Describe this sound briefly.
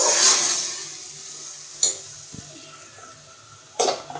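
Steel spatula stirring and scraping in an aluminium pressure cooker.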